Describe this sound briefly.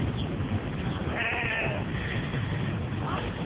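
Sheep bleating.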